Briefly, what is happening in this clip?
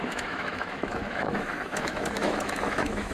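Mountain bike rolling fast down a rocky dirt trail.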